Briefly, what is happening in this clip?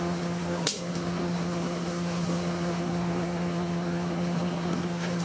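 Inverter microwave oven running with a steady hum, broken by sharp pops.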